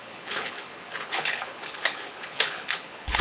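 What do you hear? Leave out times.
A mouse scrabbling inside a clear plastic bottle trap.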